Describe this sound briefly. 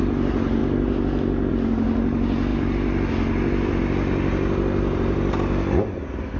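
Honda CBR1000RR-R SP's inline-four engine idling.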